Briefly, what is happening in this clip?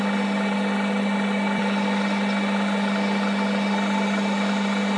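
Metal lathe running steadily with a constant hum and a strong low tone, while a boring bar cuts the inside of a nylon bush held in the four-jaw chuck.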